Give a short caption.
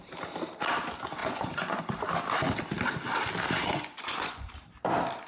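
Foil trading-card packs crinkling as they are pulled from a cardboard blaster box and one is torn open.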